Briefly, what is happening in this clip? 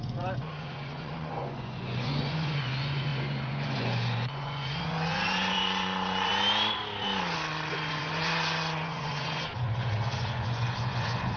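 Engine of a CVR(T) tracked armoured vehicle.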